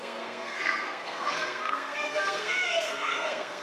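Children's voices, several children talking and calling out over a background of crowd chatter.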